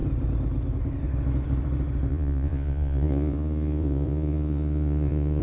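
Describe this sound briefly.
Ducati Monster 1100 EVO's air-cooled L-twin engine through a Termignoni exhaust, under way.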